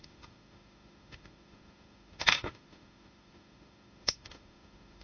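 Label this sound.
plastic parts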